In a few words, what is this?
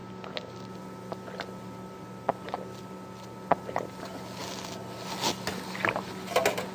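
running water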